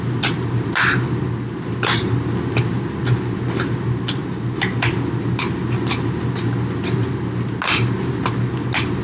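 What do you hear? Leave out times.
A tarot deck shuffled by hand: a long run of soft, irregular card clicks and flicks.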